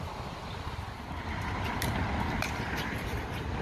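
Steady low outdoor rumble with no voices. Two brief sharp pops come about two and a half seconds in, a little over half a second apart.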